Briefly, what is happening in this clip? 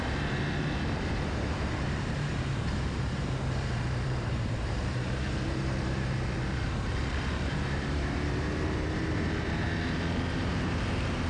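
Motorcycle engine running at speed, heard from on board.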